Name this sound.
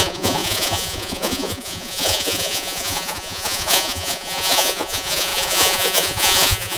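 plastic bag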